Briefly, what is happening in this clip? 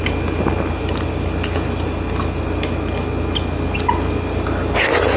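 Close-up eating sounds of a man eating rice and chicken curry by hand.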